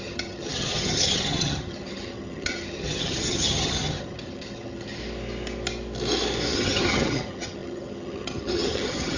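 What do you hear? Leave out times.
A steel knife blade scraping across a diamond sharpening stone in slow, even strokes.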